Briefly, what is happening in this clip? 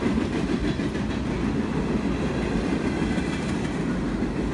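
Freight train cars rolling past, a steady rumble of wheels on rail.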